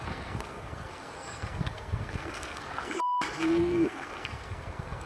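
River current flowing and burbling around a wading angler, with low gusts of wind on the microphone. About three seconds in there is a brief beep, then a short steady hum lasting about half a second.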